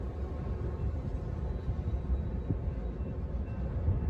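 Double-stack container freight train rolling away past the crossing: a steady low rumble of wheels on rail.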